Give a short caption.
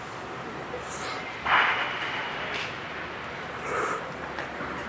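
A lifter's forceful, strained breaths and grunts during heavy incline barbell bench press reps. There are three short bursts.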